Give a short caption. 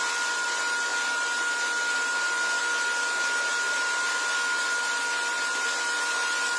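Pressure washer running, a steady whine with the hiss of its water jet spraying into a wet shag rug.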